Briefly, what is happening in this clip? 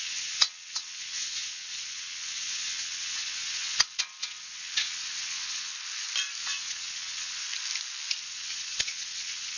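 Glass noodles, crab and vegetables sizzling in a hot wok, with a steady frying hiss as they are tossed. A metal spatula scrapes and clacks against the wok now and then.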